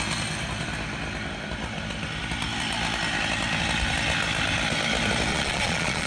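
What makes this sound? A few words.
chainsaw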